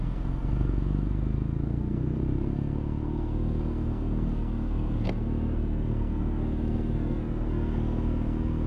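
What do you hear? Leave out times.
BMW R nineT's air/oil-cooled boxer-twin engine running as the motorcycle rides along, heard from on the bike.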